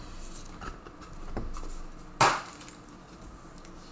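Trading cards being handled on a table: faint rustles and small clicks, then a single sharp tap about two and a half seconds in as a card is set down.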